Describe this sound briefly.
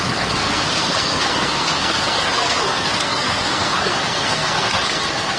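Hailstorm: hail and rain coming down steadily onto a lawn and the surfaces around it, a dense, even hiss made of countless small impacts that never lets up.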